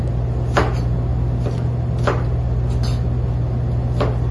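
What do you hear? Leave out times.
Knife blade knocking on a plastic cutting board in single, irregularly spaced chops as an onion is cut into chunks, over a steady low hum.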